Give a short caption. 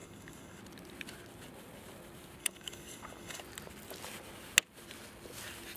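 Plastic fuel door latch being handled and pushed into its housing by gloved hands: a handful of sharp clicks and taps.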